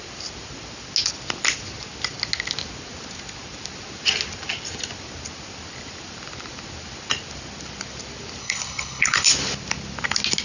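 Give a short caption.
Small scissors snipping pieces off lipsticks, heard as scattered sharp clicks and snips with quiet gaps between.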